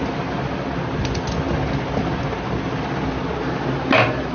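Hands handling a steel mixer-grinder jar as onion pieces go in, with faint small clicks over a steady low background hum and one short, sharp clatter about four seconds in.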